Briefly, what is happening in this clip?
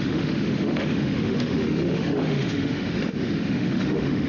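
Several sport-bike engines running together, their overlapping pitches gliding up and down as the throttles open and close, with a few short knocks.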